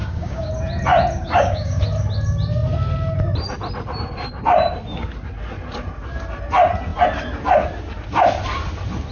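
Young Rottweilers play-fighting, giving about eight short barks and yelps, most of them in the second half and the loudest near the end.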